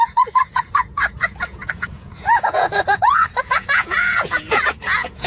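A young boy laughing hard: a fast run of high-pitched 'ha' bursts, about six a second, then longer squealing laughs that rise and fall.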